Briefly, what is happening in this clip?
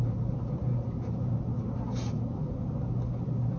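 Pen writing and rustling on paper, with a steady low hum underneath. A few light clicks come later on.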